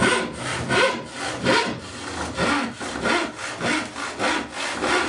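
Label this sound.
handsaw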